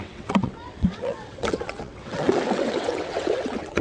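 Small waves washing onto the sand, with water splashing and sloshing as a plastic YETI bucket is dipped into the shallows to fill it near the end.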